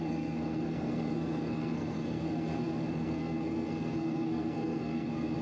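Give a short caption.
Boeing 737-800's CFM56-7B jet engines and airflow, heard from inside the passenger cabin as a loud, steady drone in the climb after takeoff. A few steady hum tones sit over a broad rushing noise, unchanging throughout.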